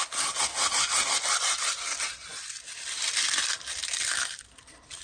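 Ruffles ridged potato chips being crushed and crumbled between the hands, a dry crackling that comes in irregular spurts, with a short lull about four and a half seconds in.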